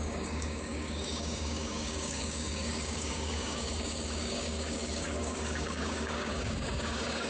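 Water hissing steadily through the copper supply line into a new 40-gallon A.O. Smith water heater tank as it fills after the supply is turned on.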